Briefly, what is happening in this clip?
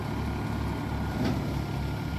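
Tractor diesel engine running steadily while driving a Dashmesh paddy thresher, whose drum turns as paddy is fed in. The sound is a steady drone with a rapid, even low throb and no change in speed.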